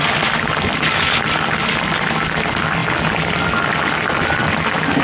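Chopped chillies and shallots frying in oil in a wok: a steady bubbling hiss with many small crackling pops.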